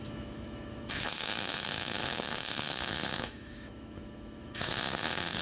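MIG welding arc on steel, crackling steadily in two passes: the first starts about a second in and runs about two and a half seconds, the second starts near the end, with a short quiet pause between them.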